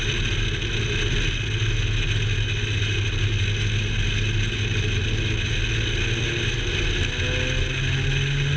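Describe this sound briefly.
Car driving along a road, heard from a camera mounted on the outside of the body: a steady engine note under constant road and wind noise.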